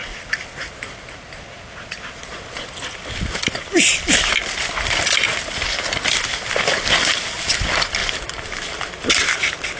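Footsteps rustling and crackling through dry leaf litter and brush, starting a few seconds in as many short irregular crackles, with two brief falling whines from a dog about four seconds in.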